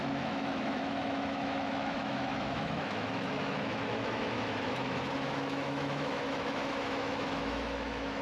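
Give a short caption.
Jeep Wrangler Rubicon engine running steadily as it crawls up a sandstone rock ledge.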